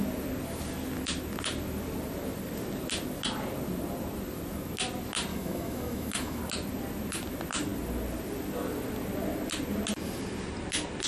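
Switch of an Ultrafire CREE Q5 LED flashlight clicking, the light switched on and off. The clicks come in pairs a fraction of a second apart, seven pairs in all.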